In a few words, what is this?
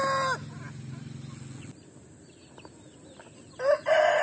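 rooster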